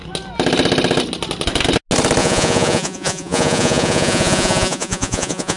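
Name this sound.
gunfire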